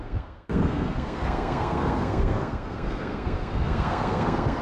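Strong wind buffeting the microphone over waves washing on the Lake Kinneret shore, with slow swells in the rush. The sound cuts out briefly about half a second in and then comes straight back.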